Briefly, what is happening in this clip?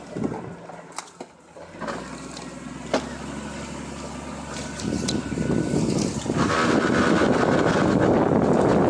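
1999 Jeep Cherokee driving slowly on a dirt forest trail.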